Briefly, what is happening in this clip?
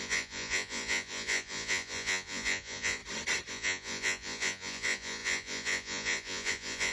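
Kapalbhati breathing.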